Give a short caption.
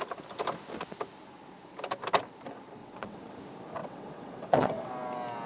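Keys clicking at the ignition of a Toyota car.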